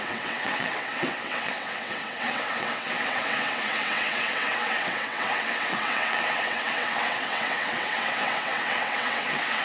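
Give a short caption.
VR Class Sr2 (Re 460-type) electric locomotive and the coach coupled to it running at speed, heard close up at the coupling: a steady rushing of wheels, rails and air with a few steady tones over it.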